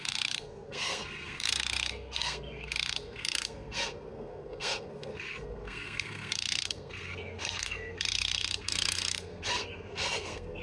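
Small electric gear motors of a Huina 1593 RC excavator whirring in many short bursts, stopping and starting as the boom, arm and bucket dig and the cab swings. A steady low hum runs underneath.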